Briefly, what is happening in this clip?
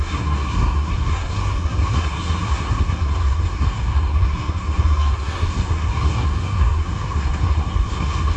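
Jet boat under way, its engine running steadily, with wind rumbling on the microphone and water noise along the hull.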